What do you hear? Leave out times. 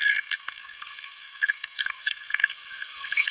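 Paintbrush stroking and dabbing wood stain onto a wooden birdhouse: a run of short, irregular bristly scrapes and clicks, thin and high with no low end.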